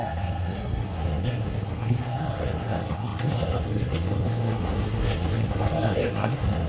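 Motorcycle engines running at low speed in a slow-moving procession, under a crowd's indistinct voices and calls.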